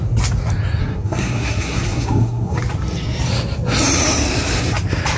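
A person breathing close to the microphone, with a swell of breath about three and a half seconds in and a few faint handling clicks.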